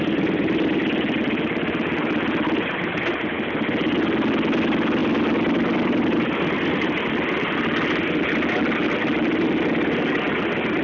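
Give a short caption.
Harley-Davidson Night Train's V-twin engine running steadily at low speed while the bike rolls through traffic, heard through a phone's microphone.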